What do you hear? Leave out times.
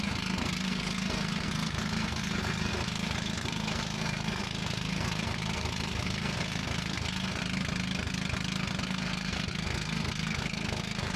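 Craftsman garden tractor's Kohler engine running with no muffler fitted, loud and steady.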